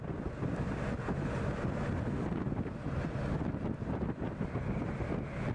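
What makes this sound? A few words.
wind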